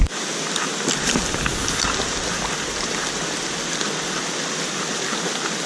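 Steady hiss of running stream water, with a brief knock and rustle at the start and a few light clicks from handling the rod and reel.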